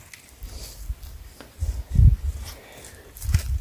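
Mostly quiet, with a few soft, low thuds, the clearest about two seconds in and a weaker one near the end.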